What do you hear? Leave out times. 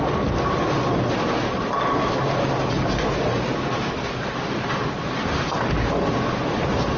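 Bowling alley din: balls rolling down wooden lanes with a steady rumble, and pins clattering now and then from many lanes at once, over the running pinsetter machinery. A steady whine runs through it all.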